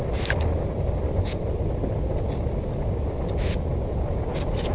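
Steady low outdoor background rumble, with a couple of faint, short high-pitched chirps about half a second and three and a half seconds in.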